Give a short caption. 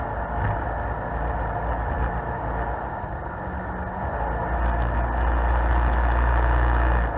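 Jet boat under way, its engine and water jet running steadily along with water rushing against the hull.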